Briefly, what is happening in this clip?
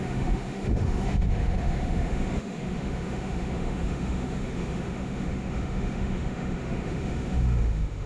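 Rice combine harvester running steadily while its unloading auger discharges threshed paddy grain into a trailer.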